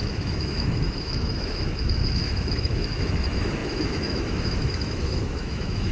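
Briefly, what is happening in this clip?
Wind rumbling and buffeting on the microphone.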